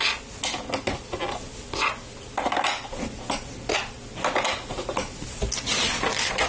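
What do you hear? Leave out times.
Plastic LEGO bricks clicking and clattering as they are picked from loose pieces on the table and pressed onto the model, a run of short irregular clicks.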